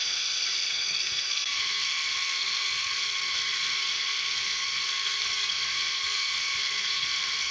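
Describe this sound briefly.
Modified Double Horse 9088 Apache coaxial RC helicopter's electric motors spinning up its rotors on the ground: a loud whine with several tones, which the owner likens to spinning turbines.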